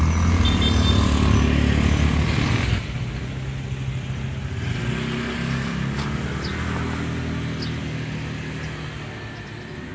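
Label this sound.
road traffic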